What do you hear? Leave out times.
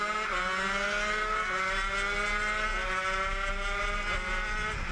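80cc two-stroke shifter kart engine at racing speed, repeatedly revving up in rising sweeps and dropping in pitch at each gear change and lift for the corners.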